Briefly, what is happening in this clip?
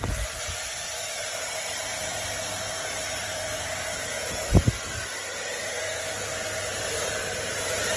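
Hand-held hair dryer blowing steadily on a wet cat's fur.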